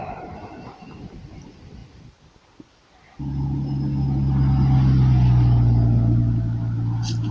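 A road vehicle's engine hum passing by. It cuts in suddenly about three seconds in, swells to a peak a couple of seconds later, then slowly fades. Near the end comes a short hiss as a fizzy drink bottle is opened.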